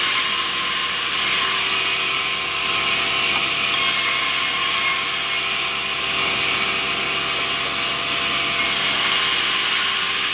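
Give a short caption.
Vertical band saw running steadily as it rips a rubberwood log lengthwise into boards: a loud, even hiss of the blade in the wood over the hum of the machine.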